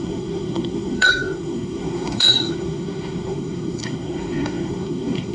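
A metal spoon clinks against a soup bowl twice, about a second in and again about a second later, each with a short ring, the second the louder. A faint steady hum lies underneath.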